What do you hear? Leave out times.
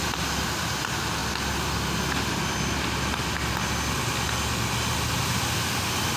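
Fire burning on a truck loaded with plastic granules: a steady rushing noise with faint crackles, growing slowly louder.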